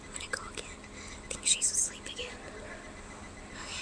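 A girl whispering close to the microphone, in a few short breathy bursts about halfway through, over a faint steady hiss.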